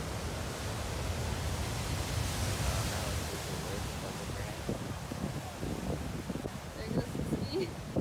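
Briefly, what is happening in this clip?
Heavy big-wave surf breaking and washing over a boulder beach in a steady, dense roar of white water, with wind buffeting the phone's microphone. Faint voices of onlookers come and go.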